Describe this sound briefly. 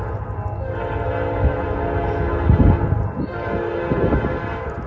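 Approaching freight locomotive's air horn, not yet in sight, sounding a series of blasts: several long ones.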